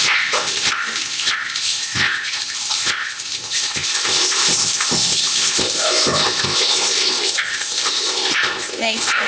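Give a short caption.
Kitchen knife chopping a red onion on a bamboo cutting board, irregular sharp taps of the blade on the wood. Under it runs a loud steady rushing hiss.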